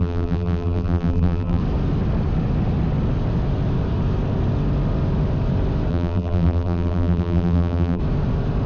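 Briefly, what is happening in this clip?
Honda NT1100 motorcycle at high speed (around 180 km/h): a steady rush of wind noise, with the parallel-twin engine running underneath.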